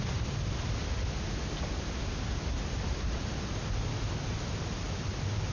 Lokovec, Čepovan, Slovenija - Three deers fighting for the territory